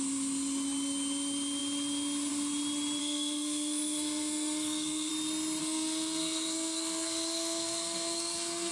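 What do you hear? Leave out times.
Cessna Citation Sovereign's Pratt & Whitney Canada PW306C turbofan spooling up during engine start, with a steady rush of air. A low hum and a high whine climb slowly and evenly in pitch as the engine gathers speed.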